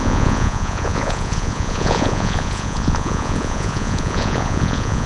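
Wind buffeting the head camera's microphone as a rumble, over the splash and drip of a kayak paddle stroking through calm river water.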